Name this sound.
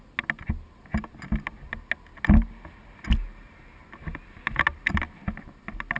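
camera handling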